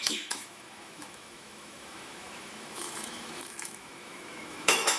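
Steel spoon stirring thick batter in a stainless steel bowl: soft wet scrapes with scattered metal clinks against the bowl, and a sharper, louder clink shortly before the end.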